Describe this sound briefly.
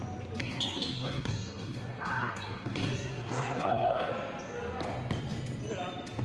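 Volleyball play in an echoing gymnasium: balls being struck and bouncing on the hardwood floor amid indistinct players' voices, with several short high-pitched squeaks.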